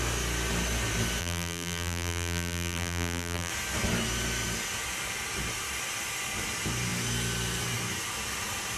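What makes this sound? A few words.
power drill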